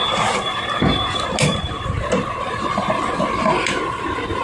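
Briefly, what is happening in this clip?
A few separate faint metal clicks and taps from handling a hand sewing machine's needle plate as it is being taken off.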